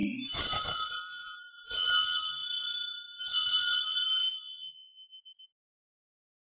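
Altar bells rung three times as the chalice is raised at the consecration. Each ring is a cluster of bright, high tones that rings on, and the last one fades out about two seconds after it is struck.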